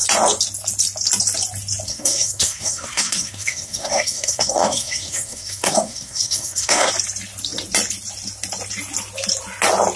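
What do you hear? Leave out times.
Besan gatta pieces deep-frying in hot oil in a metal kadhai: a steady sizzling hiss with frequent sharp crackles, and the metal slotted spoon clinking and scraping against the pan as they are stirred toward golden brown.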